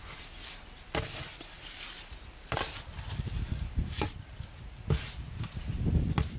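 Steel spade chopping down into wet clay beside a plastic drain pit: five sharp strikes about a second and a half apart, cutting the soil to break its suction hold on the pit.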